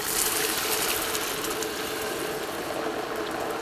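Cooked chickpeas and their cooking water being poured into a hot frying pan of onion-tomato masala: a steady rush of liquid splashing into the pan.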